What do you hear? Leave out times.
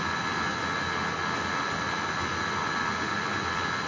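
FTPEG 1000 compound bubble film machine running: steady machinery noise with a constant high whine.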